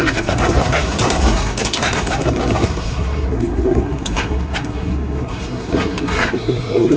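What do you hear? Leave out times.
Domestic pigeons cooing inside a loft.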